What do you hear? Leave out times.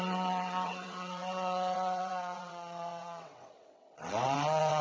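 Chainsaw cutting into a log wall.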